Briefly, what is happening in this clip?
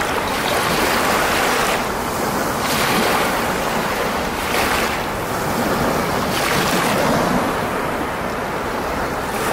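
Ocean surf: a steady wash of small waves breaking on the shore.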